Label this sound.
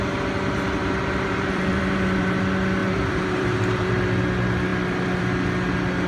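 crane engine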